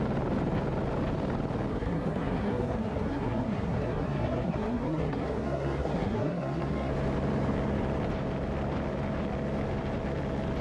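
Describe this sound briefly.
Airbus H125 (Esquilo B3e) helicopter running, its single turboshaft engine and main rotor giving a loud, steady hum under a higher steady whine.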